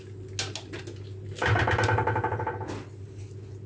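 Hands handling food on a parchment-lined baking tray: a few soft taps, then a longer rustle of the baking paper about halfway through.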